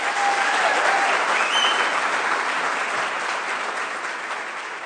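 Audience applauding, swelling quickly at first and then slowly fading.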